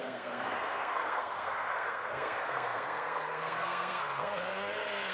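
Classic rally car's engine revving hard as it drives through a gravel bend and passes close, the pitch dipping and climbing again about halfway through, with a hiss of gravel and tyre noise underneath.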